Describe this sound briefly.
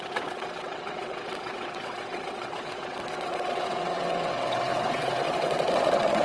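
1988 Yamaha 8SG 8 hp two-stroke tiller outboard running in a test barrel, idling steadily.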